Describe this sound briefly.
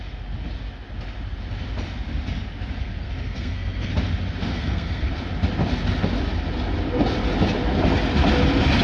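Taiwan Railways diesel shunting locomotive running on its own past at close range.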